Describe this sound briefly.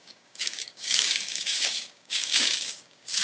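Irregular bursts of rustling and crinkling from plastic and cloth being handled as clothing is put on a body.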